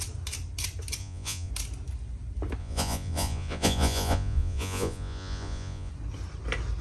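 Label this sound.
hand tools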